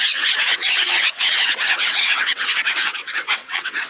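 Loud, continuous close rustling and flapping as a flock of black-headed gulls beat their wings and jostle for thrown bread, with rapid flutters throughout.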